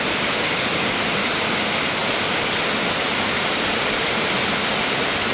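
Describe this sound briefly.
Small mountain waterfall and the stream cascading below it, making a steady rushing of falling water.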